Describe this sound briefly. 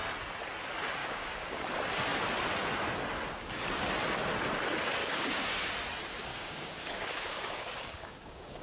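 Wind and rushing river water.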